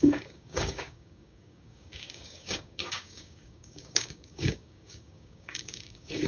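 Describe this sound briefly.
Bubbly foam slime being squeezed, stretched and pressed by hand, giving irregular clusters of sharp, sticky crackles and pops.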